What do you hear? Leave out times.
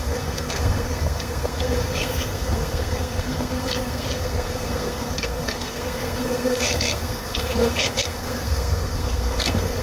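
Newly settled honeybee swarm buzzing: a faint, steady hum of many wings, with scattered short ticks through it.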